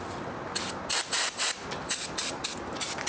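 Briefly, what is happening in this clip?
Rust being scrubbed by hand off the rusty bed of an Atlas lathe.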